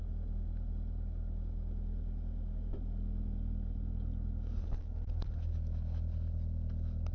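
Ford Escort RS1800's Cosworth BDA twin-cam four-cylinder engine idling steadily, heard from inside the car's cabin. A cluster of knocks and clatter comes a little past four and a half seconds in, and the sound cuts off abruptly near the end.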